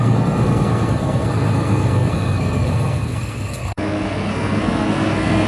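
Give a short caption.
Diesel dump truck engines running under way.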